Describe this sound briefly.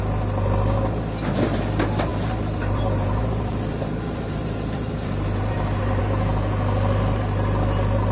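JCB 3DX backhoe loader's diesel engine running steadily while loading soil, its note swelling and dipping a little as the loader arm works.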